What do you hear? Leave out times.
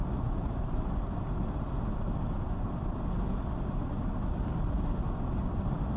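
Steady road and engine noise of a car driving.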